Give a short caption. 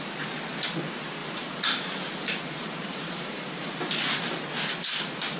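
Scattered light clicks and taps of hands working the locking pins and battery housing of a Chasing M2 underwater drone.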